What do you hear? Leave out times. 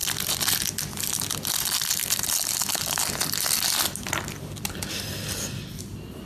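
Clear plastic parts bag crinkling and rustling as it is handled.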